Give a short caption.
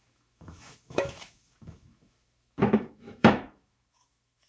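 Garden pots being handled and set down: scattered thunks and knocks.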